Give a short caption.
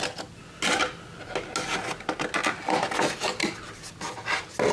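Cardboard gift box and clear plastic pen case being handled during unboxing: scattered clicks and taps.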